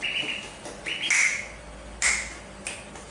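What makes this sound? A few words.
finger snap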